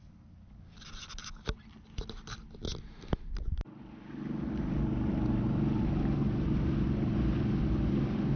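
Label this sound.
outboard motor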